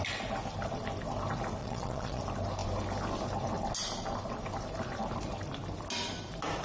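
Fish curry bubbling steadily as it boils in a pan, with several sharp clicks, the last two near the end as a ladle goes into the pan to stir.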